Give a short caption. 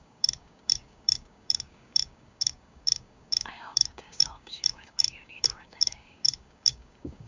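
Fingernails tapping a hard, painted egg-shaped object.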